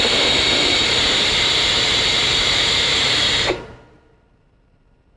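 A long drag on a Horizon Tech Arctic sub-ohm tank with a bottom turbo dual coil, fired at 40 watts: a steady, airy hiss of air pulled through its wide-open airflow. It lasts about four seconds, then stops suddenly.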